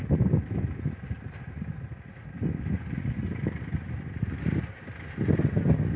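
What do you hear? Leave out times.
A Sonalika tractor's diesel engine runs steadily under load while pulling a Lancer rotavator, whose blades churn through dry, cloddy soil. Wind buffets the microphone in uneven gusts over it.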